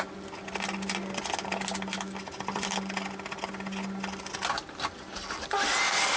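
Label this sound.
vacuum cleaner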